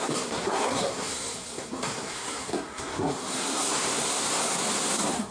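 Large cardboard microwave shipping box being tipped and turned over on a wooden floor: a few knocks of the box against the floor, then a long scraping rustle of cardboard that swells around four to five seconds in.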